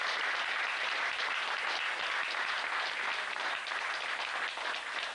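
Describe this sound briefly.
Audience applauding.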